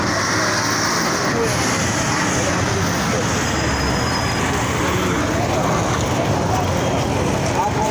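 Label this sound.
traffic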